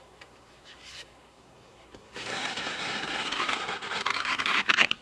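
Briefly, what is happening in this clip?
Long fingernails scratching and tapping on the faces of tarot cards. A few light taps and soft rustles come first.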